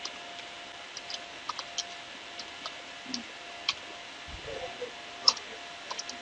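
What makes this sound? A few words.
computer keyboard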